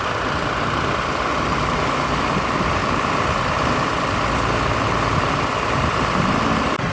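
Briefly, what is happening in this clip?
An engine running steadily.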